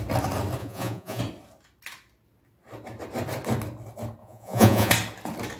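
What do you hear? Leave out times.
A cardboard parcel being unboxed by hand: a utility knife slitting the tape and cardboard, flaps and crumpled newspaper packing rustling and tearing, and plastic parts bags crinkling. The sounds come in irregular bursts of scraping and rustling, with a few sharper knocks.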